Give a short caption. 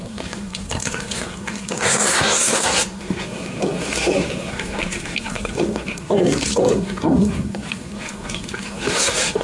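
Close-miked wet chewing and mouth smacking from people eating rice with kadhi by hand, with many small sticky clicks.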